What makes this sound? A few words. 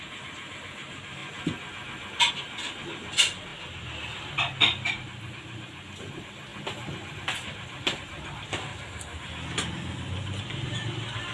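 wok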